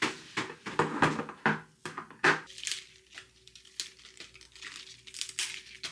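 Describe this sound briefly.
Kitchen food-prep handling sounds: a packaging bag crinkling, rolled oats poured and spooned into a tall jar, and scattered taps and clatter of containers and utensils.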